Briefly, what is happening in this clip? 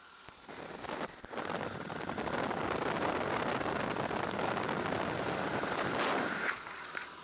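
Marquart MA-5 Charger biplane's engine running, with the propeller blast buffeting an outside-mounted camera microphone.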